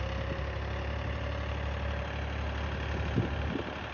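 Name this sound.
diesel engine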